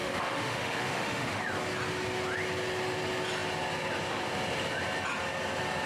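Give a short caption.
CIMTECH 1325 CNC wood router cutting a door-panel pattern into an MDF sheet: a steady spindle whine over a machine hum.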